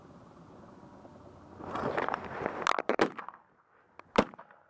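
Rustling of a layout blind's mesh cover being thrown open, then several sharp shotgun shots in quick succession about three seconds in and one louder shotgun shot near the end, fired at flying ducks.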